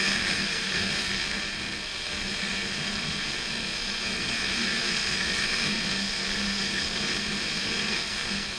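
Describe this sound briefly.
BMW F 650 GS motorcycle riding at a steady pace on a gravel road: an even engine hum under a constant hiss of wind and tyre noise.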